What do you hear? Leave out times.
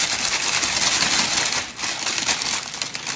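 Vanilla wafer cookies being crushed by hand inside a plastic bag.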